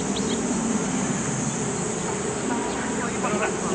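Cicadas droning in a steady, unbroken high-pitched hiss, the summer insect chorus from the surrounding trees.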